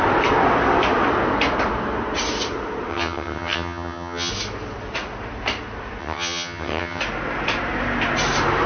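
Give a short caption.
Aerosol spray can of white paint given many short, irregularly spaced spurts, each a brief hiss, as the nozzle is tapped again and again to spatter star-like dots of white paint.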